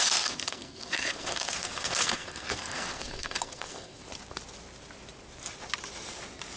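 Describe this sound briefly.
Baking paper crinkling and rustling as a loaf of bread is lifted out of a cast-iron Dutch oven.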